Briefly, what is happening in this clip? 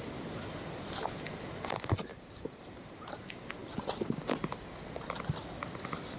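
Steady high-pitched chorus of forest insects, with a handful of sharp clicks or taps scattered through it.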